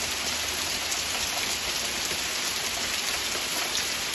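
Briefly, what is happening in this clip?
Steady rain falling, an even hiss flecked with many small drop ticks.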